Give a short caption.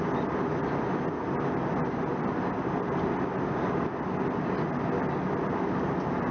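Steady cabin noise of an Airbus A320-214 in flight: the rush of air and the hum of its CFM56 turbofan engines, heard from inside the cabin, even throughout with a faint low drone.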